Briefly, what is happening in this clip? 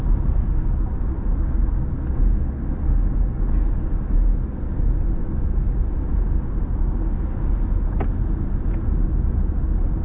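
Steady low rumble of tyre, road and engine noise inside a car's cabin cruising at freeway speed.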